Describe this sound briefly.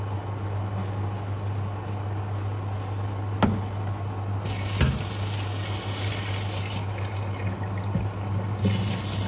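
Kitchen sounds during cooking: a steady low hum with a noisy hiss, broken by a handful of sharp clinks and knocks of cookware and utensils.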